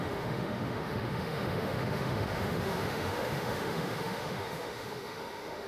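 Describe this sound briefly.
Ocean surf breaking and washing up a flat sandy beach.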